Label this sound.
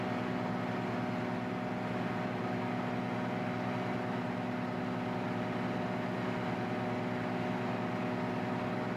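diesel railcar engine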